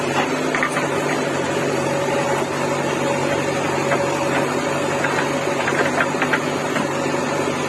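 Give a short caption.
JCB 3DX backhoe loader's diesel engine running steadily while the backhoe digs and dumps soil, its tone shifting slightly a few times.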